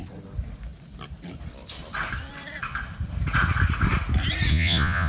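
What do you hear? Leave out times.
Trapped feral hogs grunting and squealing.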